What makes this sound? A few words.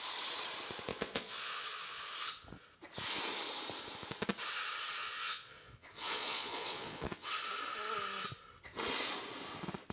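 rushing air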